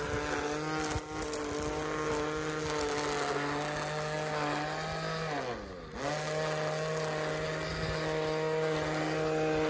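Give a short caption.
Ferrex cordless battery string trimmer running at a steady whine as its plastic line cuts grass.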